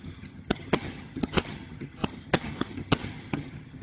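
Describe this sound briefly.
Fireworks going off.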